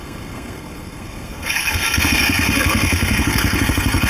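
Dirt bike engine starting about two seconds in, then running at a quick, even, pulsing idle.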